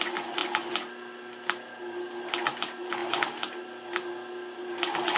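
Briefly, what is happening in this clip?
Sewing machine stitching slowly, its needle and mechanism clicking faintly in short runs of stitches over a steady motor hum.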